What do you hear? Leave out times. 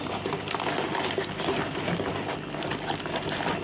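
Clear plastic model pieces crackling and clicking as they are handled.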